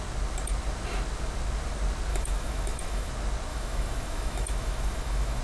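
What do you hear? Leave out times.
Computer mouse clicking: scattered single clicks, some in quick pairs, over a faint low hum.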